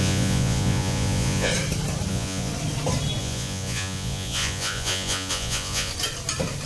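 Chopped onions, tomatoes and curry leaves sizzling on a hot flat iron griddle (tawa), over a steady low hum. In the second half comes a quick run of sharp metal clicks, typical of a steel spatula striking and scraping the griddle.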